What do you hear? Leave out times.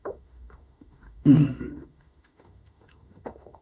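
Close-up mouth sounds of a person sipping a milkshake through a straw and swallowing: soft short sounds.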